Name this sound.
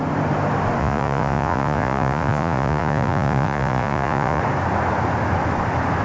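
road traffic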